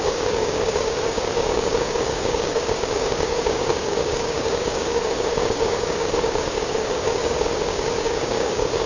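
Steady white-noise hiss with a hum-like tone running through it. It switches on abruptly and holds even throughout.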